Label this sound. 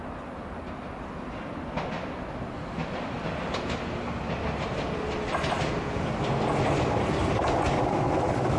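electric train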